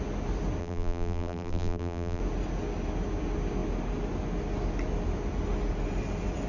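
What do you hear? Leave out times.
ICE high-speed train pulling into a station platform.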